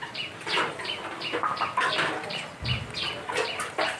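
Chickens clucking, with small birds chirping in a quick repeated pattern; faint.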